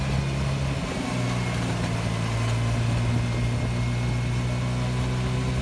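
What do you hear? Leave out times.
Go-kart engine running steadily while driving.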